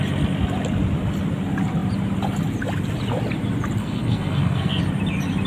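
A motor's steady low hum, with faint short high chirps in the second half.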